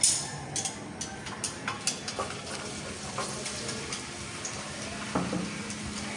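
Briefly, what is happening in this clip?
Hot cooking oil crackling and sizzling in a pan as chopped shallots and garlic go in to fry, with a string of sharp pops and spits.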